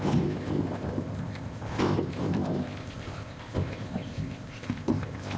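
Small waves lapping and slapping against the hull of a drifting boat at sea, with irregular splashes, the loudest about one and a half seconds in, over a steady rush of wind and water.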